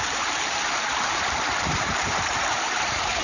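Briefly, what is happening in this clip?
Steady rush of a small mountain stream's flowing water.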